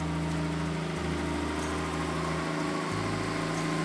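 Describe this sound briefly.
Engine of a 1963 Morris FFK-140 truck running as the truck drives past, growing louder as it comes closer.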